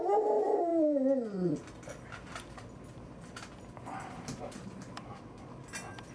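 A springer spaniel gives one long howl that slides down in pitch and dies away after about two seconds, then fainter sounds follow.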